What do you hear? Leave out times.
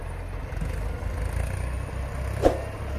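Hürlimann XT-909 tractor engine running steadily under load, pulling a rotary power harrow through stubble ground.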